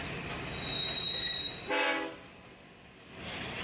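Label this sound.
freight train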